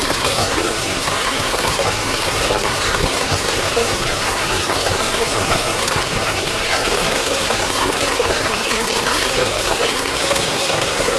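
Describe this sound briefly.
A brook running with a steady, even rush of water.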